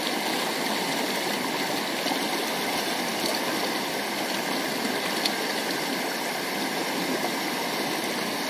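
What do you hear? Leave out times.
Shallow, fast mountain river rushing steadily over rocks and boulders.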